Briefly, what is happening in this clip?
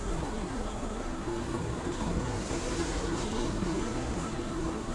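Cab interior noise of a Mitsubishi Fuso heavy truck under way: the engine's steady drone with a constant hum, mixed with road and tyre noise.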